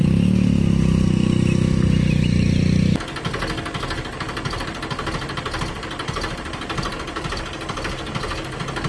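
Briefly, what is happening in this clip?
Massey Ferguson tractor's diesel engine running steadily, heard close to the ground.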